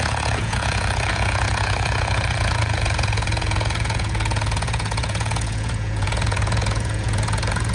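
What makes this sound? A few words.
tractor engine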